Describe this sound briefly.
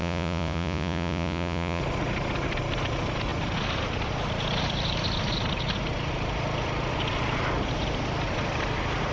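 Royal Enfield Hunter 350's single-cylinder engine running at a steady note as the motorcycle is ridden, picked up by a camera mounted on the bike.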